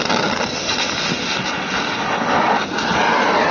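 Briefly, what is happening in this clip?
Brazing torch flame hissing steadily as it heats a copper tube joint on an air-conditioner condenser coil.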